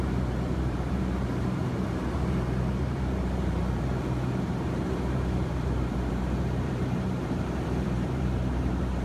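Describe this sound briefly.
Steady drone of a propeller airplane's piston engines in cruise, heard from inside the cabin.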